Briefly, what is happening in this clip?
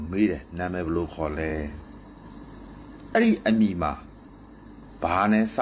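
A man talking in short spoken phrases with pauses, over a continuous high-pitched trill of crickets.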